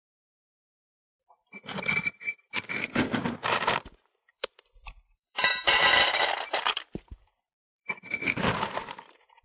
Morgans Run Ct NE, Buford, GA, USA - A dog eating dinner.
This is an audio recording of a two year old dog, a corgi named Otto, eating dinner. He is eating out of a metal bowl on hardwood flooring.
29 February 2020, 18:30